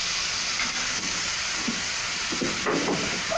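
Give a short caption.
Food sizzling steadily in a frying pan on a stove.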